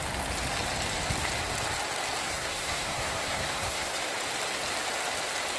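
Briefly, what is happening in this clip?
Sliced onions, peppers and tomato frying in oil in a cast-iron pot over a wood fire: a steady sizzling hiss.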